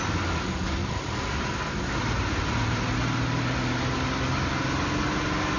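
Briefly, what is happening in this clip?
Engine of a non-air-conditioned city bus heard from inside the cabin while the bus drives through traffic. The engine note rises and falls several times as the bus speeds up and slows, over a steady rush of road noise.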